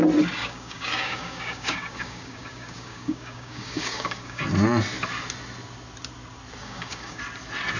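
Plastic speaker shell being handled, with faint rubbing and a few light clicks of plastic parts. Two short murmured voice sounds come through, one just after the start and one about four and a half seconds in.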